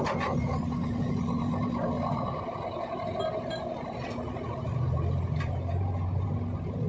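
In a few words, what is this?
engine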